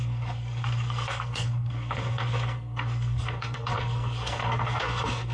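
Paper rustling and crackling as a folded leaflet is handled and opened out, in irregular bursts with a sharper crackle about four and a half seconds in. A steady low hum runs underneath.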